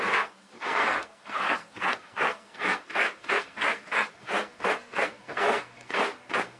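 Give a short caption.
Rubber floor squeegee dragged in short strokes over a carpet, a faint scraping rub with each stroke as it pulls lint and fluff out of the pile.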